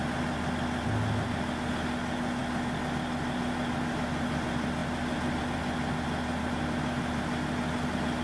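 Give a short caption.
Diesel engines of a KiHa 85 series express train running steadily.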